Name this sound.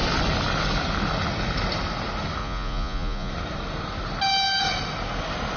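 vehicle horn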